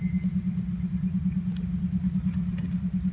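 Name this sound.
engine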